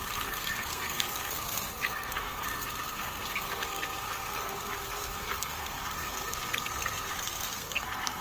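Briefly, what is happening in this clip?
CLESOL wet solar-panel cleaning robot running along a row of panels: a steady motor whine over an even hiss of spraying water.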